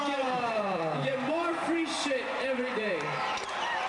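Men's voices shouting long, drawn-out calls that slide down in pitch, over the steady noise of a concert crowd.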